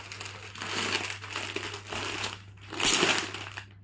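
Clear plastic packing bag around a folded suit crinkling as it is handled and laid flat on a table, in several swells, loudest about three seconds in.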